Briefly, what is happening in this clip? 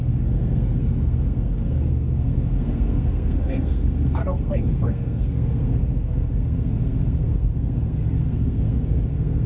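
Steady low rumble of a vehicle's engine and road noise heard from inside the cabin while driving.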